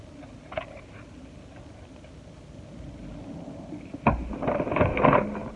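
Movement and handling noise: a sharp knock about three and a half seconds in, then about a second of rustling and shuffling as someone moves about holding a handful of trading cards.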